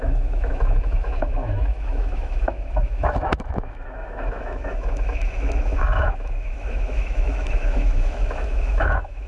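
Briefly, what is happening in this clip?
Wind buffeting a boat-mounted camera's microphone while an RS800 skiff dinghy sails fast through chop, with water rushing past the hull and spray and waves slapping against it in sudden hits. A thin steady whine comes and goes.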